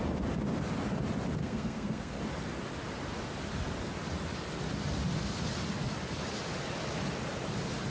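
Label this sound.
ambient sound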